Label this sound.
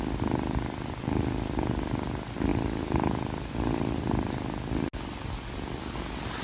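cat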